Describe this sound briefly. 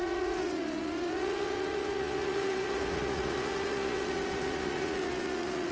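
Whine of a racing quadcopter's Sunnysky 2204 2300KV brushless motors and Gemfan 6030 propellers, heard from the onboard camera. Two or more close motor tones rise and fall constantly as the throttle changes, with quick dips and swoops during turns.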